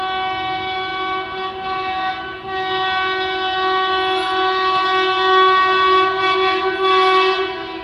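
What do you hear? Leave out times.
The air horn of an electric locomotive hauling the Duronto Express sounds as the train approaches at speed.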